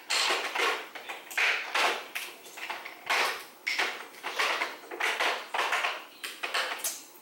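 Rummaging through makeup brushes and supplies while searching for a brush: a run of short rustles and clatters, about two a second.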